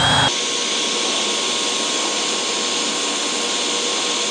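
Cordless Milwaukee heat gun running, its fan blowing a steady hiss with a thin high whine, as it shrinks a heat-shrink butt connector onto a wire. It comes on about half a second in.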